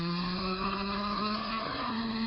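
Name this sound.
motorcycle engine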